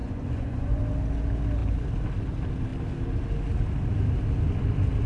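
Car driving on a wet, slushy road: a steady low rumble of engine and tyres with a faint hum, slowly growing louder.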